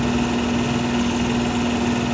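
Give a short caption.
16mm film projector running: a steady motor hum and rapid mechanical whir that doesn't change.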